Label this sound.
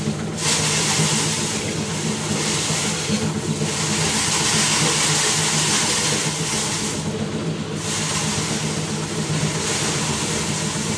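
rake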